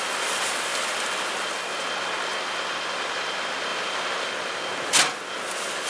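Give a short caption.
Skid steer engine running steadily, driving the MegaMixer's hydraulic steel auger as it churns dry concrete mix in the bucket: a constant loud noise.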